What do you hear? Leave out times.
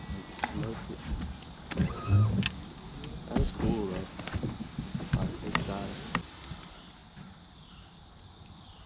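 Steady high-pitched chirring of an insect chorus, with scattered short clicks and knocks of fishing gear.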